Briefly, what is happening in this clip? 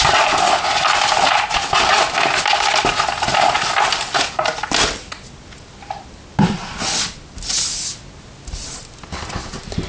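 A hand stirring through a box of paper sticker cutouts.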